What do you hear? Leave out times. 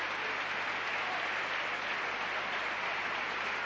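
Opera-house audience applauding steadily.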